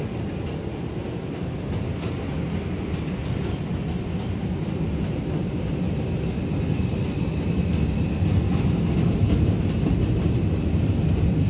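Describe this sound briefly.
New York City subway train running on the rails, heard from inside the car.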